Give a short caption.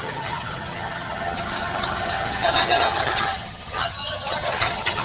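Road traffic heard from inside a moving auto-rickshaw: a steady low engine rumble with passing vehicles, and pitched calls or voices at times.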